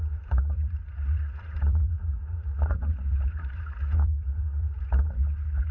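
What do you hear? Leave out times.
Fluidesign single rowing scull under way: water rushes along the hull, with sharp knocks from the oars and oarlocks recurring with each stroke, over a steady low rumble.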